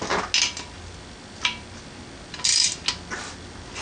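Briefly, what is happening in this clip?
Hand ratchet wrench clicking in short, irregular bursts, with sharp metal clinks, as bolts are run down and torqued on an aluminium bracket of a Subaru EJ boxer engine.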